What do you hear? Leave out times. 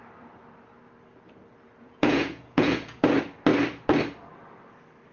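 A hammer strikes porcelain tiles wrapped in a kitchen towel, breaking them into mosaic pieces.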